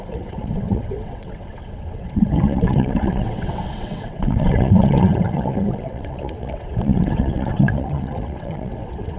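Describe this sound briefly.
Scuba regulator breathing heard underwater: a short hiss on each inhale.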